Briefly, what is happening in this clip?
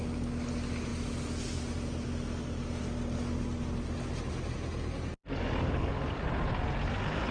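Diesel engines of farm machinery running steadily, heard in several short clips joined by abrupt cuts.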